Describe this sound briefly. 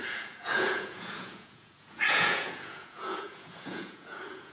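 A man breathing hard from high-intensity exercise.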